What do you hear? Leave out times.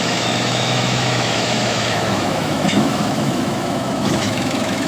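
Massey Ferguson 240 tractor's diesel engine running hard under load, straining to pull a stuck trolley heavily loaded with wheat straw.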